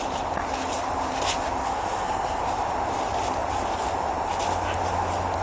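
Footsteps of a person walking over grass and loose dirt, soft and irregular, over a steady background hiss, with one sharp click less than half a second in.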